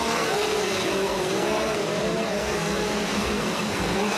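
Several chainsaws revving at once, their engine notes rising and falling over each other, with a steadier lower engine note running alongside from about a second in.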